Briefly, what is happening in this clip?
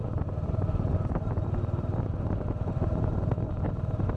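Royal Enfield Hunter 350's single-cylinder engine running steadily through its stock exhaust while under way.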